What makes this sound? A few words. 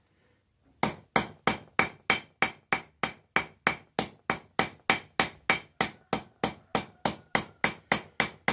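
hammer on anvil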